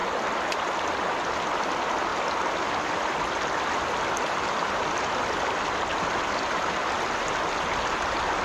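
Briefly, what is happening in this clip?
Shallow river running over stones in a riffle: a steady rushing of water.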